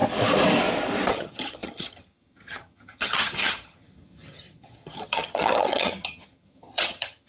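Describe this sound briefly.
Hands handling small cloth toy uniform pieces and accessories: fabric rustling and scattered small clicks and knocks.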